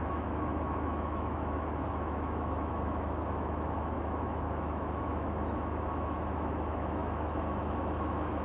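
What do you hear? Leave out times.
Small motorised rail trolley running steadily along the track toward the listener.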